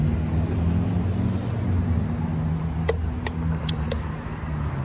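A vehicle engine running steadily with a low hum, with four short, sharp clicks a little past the middle.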